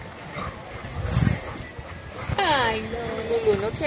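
A person's drawn-out vocal exclamation starting about two and a half seconds in, its pitch falling and then held, over quiet outdoor background.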